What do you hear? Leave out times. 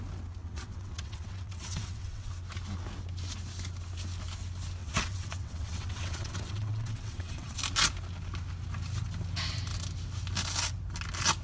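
Hook-and-loop (Velcro) strips on a PVC seat cover being pulled apart and pressed together: short rips scattered throughout, several of them louder, with rustling of the vinyl between them, over a steady low hum.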